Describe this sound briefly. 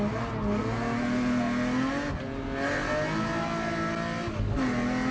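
BMW 325i E36 rally car's straight-six engine heard from inside the cabin, accelerating hard.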